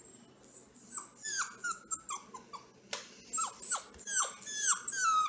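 Bluetick beagle puppy yipping in a quick run of short, high yelps, each falling in pitch, with one sharp click about three seconds in.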